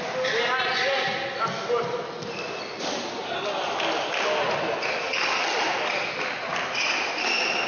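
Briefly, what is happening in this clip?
A squash rally: the ball cracking off rackets and walls in quick irregular strikes, with short high squeaks of shoes on the court floor.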